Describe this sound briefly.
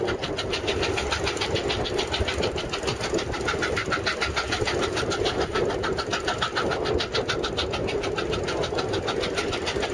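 Steam traction engine's exhaust chuffing in a rapid, even beat, working under load pulling a plow.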